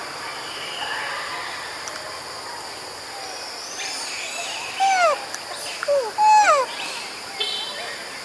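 Forest ambience with a steady high insect drone. About halfway through comes a quick series of short animal calls, each arching up and then falling in pitch; these are the loudest sounds.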